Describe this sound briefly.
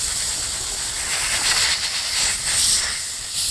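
Compressed-air blow gun hissing in three long blasts.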